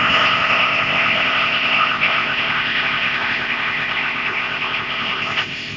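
N scale model passenger cars rolling along the track: a steady whirring rattle of small metal wheels on rail. It drops off abruptly about a second before the end and turns to a quieter hiss.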